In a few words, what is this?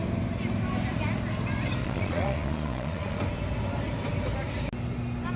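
machinery hum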